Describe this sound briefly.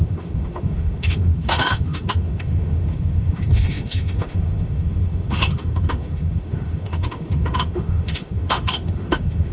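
Small metal tool clicking and scraping against the aluminium stand hinge of an Apple LED Cinema Display, in many short, irregular clinks.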